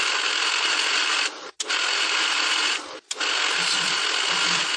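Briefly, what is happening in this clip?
Drilling machine running, its twist drill boring holes in a steel plate with a steady whirring and grinding. The sound comes in several stretches broken by short sudden silences.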